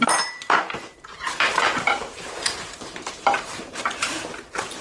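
A metal spoon clinking and scraping against a pot and bowls while eating: a scatter of light knocks, the first ringing briefly.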